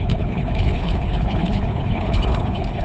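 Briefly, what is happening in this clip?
Steady wind rumble on the microphone and tyre noise of a bicycle rolling along a paved trail.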